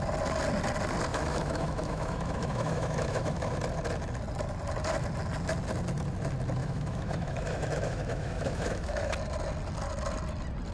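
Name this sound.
longboard wheels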